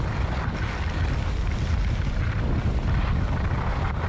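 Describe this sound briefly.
Wind buffeting a GoPro action camera's microphone while skiing downhill, a steady rumbling rush, with the hiss and scrape of skis sliding on packed snow.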